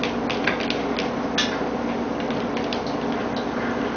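Light, irregular clicks and taps from a cat nosing and pawing at a plastic bin of dry cat food, closest together in the first couple of seconds and sparser after. A steady low hum runs underneath.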